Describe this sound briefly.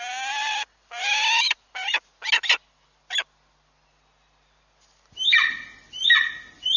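Bird calls.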